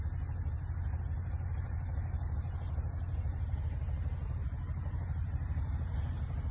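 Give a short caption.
A heavy diesel engine idling with a steady low rumble.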